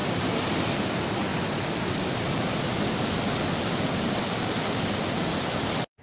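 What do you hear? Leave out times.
Muddy floodwater in spate rushing down a concrete channel and over steps: a loud, steady hiss of turbulent water.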